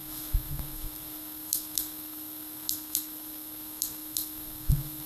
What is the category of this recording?
Soundscapes > Other